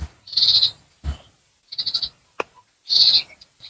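Three short bleating calls from an animal, spaced about a second apart, with a few soft low thumps near the start.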